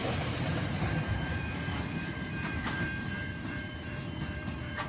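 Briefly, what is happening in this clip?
Grain hopper wagons rolling past on steel rails, the wheels clacking over rail joints, the rumble fading as the last wagon goes by and moves away. Level crossing warning bells ring steadily through it.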